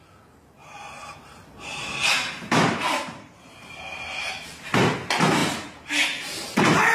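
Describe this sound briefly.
A barefoot karateka performing the Naihanchi kata: sharp stamps of bare feet on a wooden floor and snaps of the cotton uniform with each strike, spaced unevenly.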